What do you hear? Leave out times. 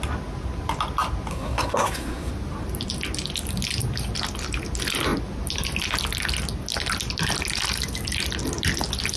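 A fork and spoon stirring and twirling thick, creamy pasta in a porcelain bowl, with wet squelching of the sauce and light clicks of metal on the bowl.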